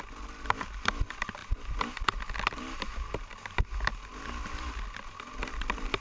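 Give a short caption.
Off-road dirt bike engine running and revving up and down as it is ridden over a rough, muddy trail, with wind rumbling on the microphone and frequent knocks and clatter from the bumps.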